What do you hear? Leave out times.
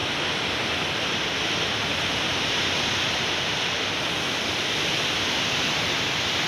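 Steady rushing of a flooded river running fast and high, swelling and easing a little over time.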